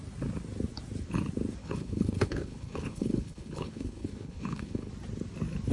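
Cat purring softly while being stroked: a faint, low, pulsing rumble, with a few light rustles of hand on fur and plush bed.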